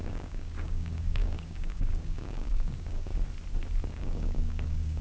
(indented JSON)
{
  "title": "Spankerenseweg, Leuvenheim, Netherlands - Soerensebeek",
  "date": "2020-05-05 14:29:00",
  "description": "2x Hydrophones underwater. Water stuff, footsteps and aeroplane.",
  "latitude": "52.07",
  "longitude": "6.12",
  "altitude": "10",
  "timezone": "Europe/Amsterdam"
}